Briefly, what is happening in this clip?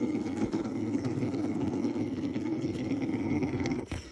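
Brown bear cub humming steadily while it suckles on a man's hand, the nursing hum cubs make when comforted.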